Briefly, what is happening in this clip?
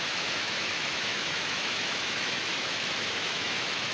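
Rocky stream rushing over boulders and small cascades: a steady, even rush of water.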